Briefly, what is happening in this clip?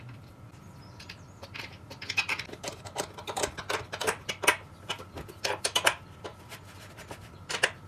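Scattered clicks and knocks of wooden parts and hardware being handled.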